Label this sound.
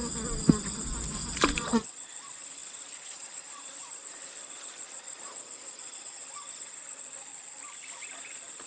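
insect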